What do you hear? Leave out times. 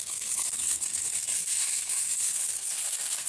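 Small open wood fire crackling under a steel pot of water: many small sharp cracks over a steady hiss.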